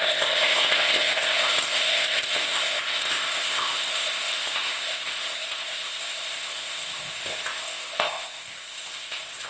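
Hot oil with whole cardamom pods poured onto sweetened vermicelli and sizzling. The sizzle starts suddenly, is loudest at first and slowly dies down, with a single knock about eight and a half seconds in.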